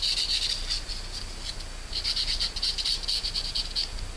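Stampin' Up marker tip scratching along the edge of a cut-out paper letter in many quick, short strokes, faint.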